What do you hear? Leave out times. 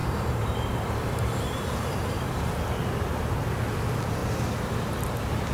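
Steady low engine rumble of inland cargo ships on the waterway.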